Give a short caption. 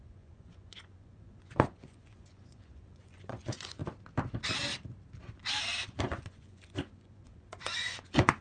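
Scattered light clicks, taps and brief rustles of small metal parts being handled: screws, nuts, an Allen key and a metal motor plate being fitted to an RC car gearbox.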